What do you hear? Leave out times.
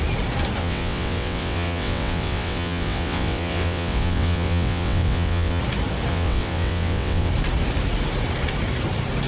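Fish and green asparagus sizzling steadily on a gas grill's griddle plate.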